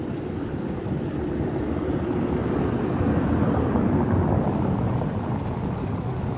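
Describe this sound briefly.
A vehicle passing on the street.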